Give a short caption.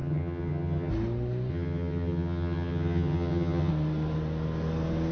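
30 hp Mikatsu two-stroke outboard motor opened up to full throttle.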